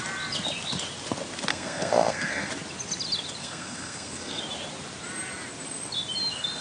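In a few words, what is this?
crow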